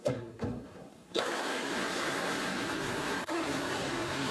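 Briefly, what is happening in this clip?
A power tool's motor sounds in a few short irregular bursts.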